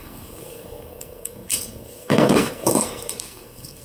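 Scissors snipping thin clear blister-pack plastic: a few light ticks, then a sharper, louder cut past the halfway point, followed by a couple of smaller snips.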